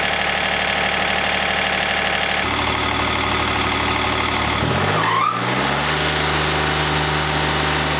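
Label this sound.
sawmill engine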